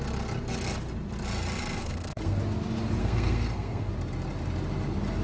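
Scania OmniCity double-decker bus on the move, heard from inside the passenger saloon: a steady low engine drone over road and tyre noise. The sound drops out for an instant about two seconds in, and the low rumble comes back a little louder.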